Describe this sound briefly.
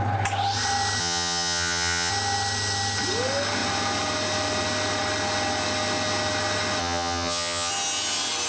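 A dust extractor switches on abruptly and runs steadily; it is started by a reed switch when the saw's blast gate is opened.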